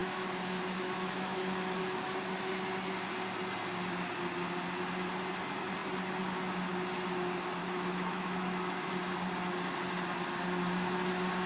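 Krone BiG X 530 self-propelled forage harvester working under load, chopping maize and blowing it out of its spout, with a tractor and trailer running alongside: a steady mechanical hum over a broad, even hiss, getting slightly louder near the end.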